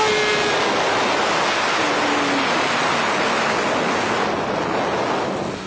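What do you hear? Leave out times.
Turbocharged Kawasaki ZX-6R 636 inline-four running steadily at low revs.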